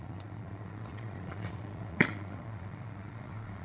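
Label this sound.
baseball glove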